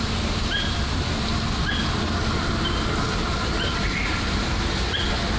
Bird sounds, Morning road in the mountains
Nantou County, Puli Township, 水上巷, 26 March 2016, 06:15